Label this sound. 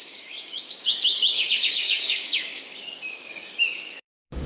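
bird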